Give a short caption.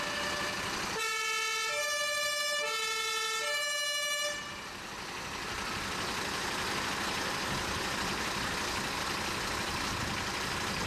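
German fire-engine two-tone horns (Martinshorn) sounding in short bursts of alternating high and low notes over steady truck engine noise.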